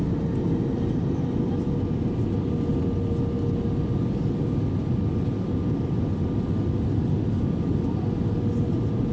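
Airbus A320 cabin noise at a window seat over the wing in flight: the steady rumble of the jet engines and airflow, with a steady hum-like tone running through it.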